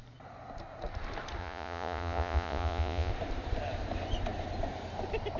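A steady low vehicle rumble that comes in about half a second in and holds until near the end.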